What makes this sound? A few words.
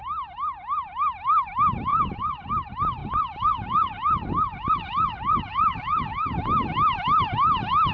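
fire engine siren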